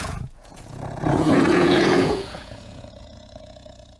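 Brown bear growling: a short rough huff at the start, then one loud, rough growl about a second in that lasts about a second and a half.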